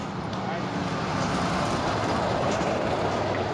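A road vehicle passing on the street, its noise swelling to a peak about two and a half seconds in and then starting to fade.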